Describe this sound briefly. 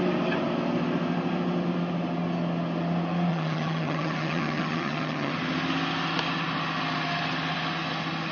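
Diesel engine of a large John Deere tractor running steadily as it pulls a chisel plow.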